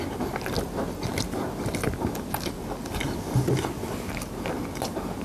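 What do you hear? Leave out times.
Close-miked chewing and biting of sesame-covered kkulppang (glazed honey bread), with many small sticky crunches and clicks.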